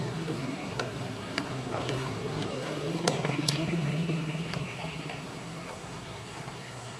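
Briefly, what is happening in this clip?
Soldering components onto a perfboard: scattered light clicks and taps of the soldering iron tip and component leads against the board, over a low steady hum.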